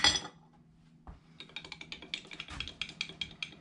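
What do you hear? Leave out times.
Hand crank of a rotating table being turned to swing the clamping fixture round, giving a long run of rapid small metallic clicks.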